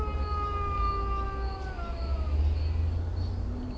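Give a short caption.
A recorded wolf howl played through a cell phone's speaker.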